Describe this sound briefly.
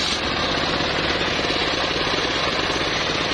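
Engine-driven homemade circular saw running steadily, its large blade ripping lengthwise through a teak log, a loud continuous machine drone with a hissing cutting noise on top.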